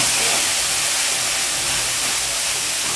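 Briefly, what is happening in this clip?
Freshly added tomato puree sizzling in hot oil in a kadai while being stirred with a spatula.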